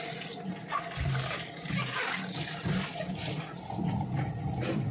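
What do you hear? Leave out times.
Water running in a kitchen sink while plastic food containers are washed by hand, with irregular light knocks and clatter of the plastic tubs and lids.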